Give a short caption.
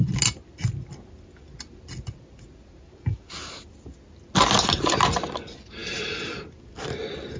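Small plastic model parts being handled and pressed into a diecast metal car body: scattered sharp clicks and taps.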